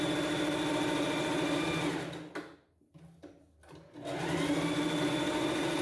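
Sewing machine motor running steadily while stitching a seam to its end with a backstitch. It stops about two seconds in, a few light clicks follow, and it starts again about four seconds in, rising in pitch as it gets up to speed.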